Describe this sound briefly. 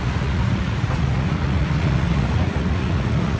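Steady rumble of city road traffic.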